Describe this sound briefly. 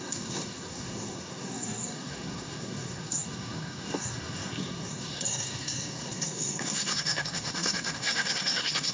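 Scraping and scratching of hand tools on a piece of green sheen obsidian during knapping.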